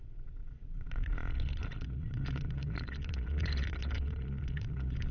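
Can-Am ATV engine running under way on a rough, muddy trail, getting louder about a second in. Frequent knocks and rattles come from the machine jolting over the ruts.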